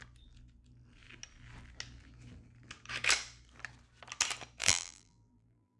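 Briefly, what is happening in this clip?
Slide and trigger of a Gen 3 Glock 22C pistol being worked by hand.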